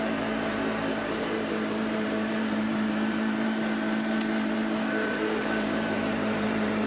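Hoover Junior U1104 upright vacuum cleaner running steadily on carpet: an even motor hum over the rush of suction, with no change in speed.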